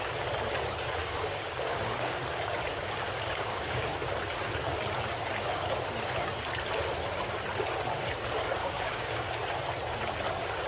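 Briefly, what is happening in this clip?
Steady running-water sound like a flowing stream, an even trickling rush with no breaks. It is the background bed of a subliminal audio program.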